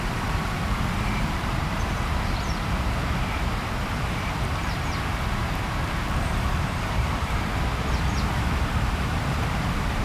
Soundscapes > Urban
Recorded at the riverbank of Kamogawa River in Kyoto, someone is playing pianica under a bridge. You can hear distant morning traffic and occasional birdsongs. Recorded by Teenage Engineering TP-7.
city, traffic